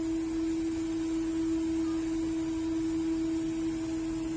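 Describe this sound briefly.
Steady machine hum holding one constant tone, over an even hiss.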